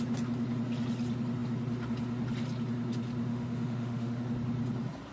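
Washing machine's electric motor running with a steady low hum, which stops about four and a half seconds in. Light knocks and splashes from the washing sound over it.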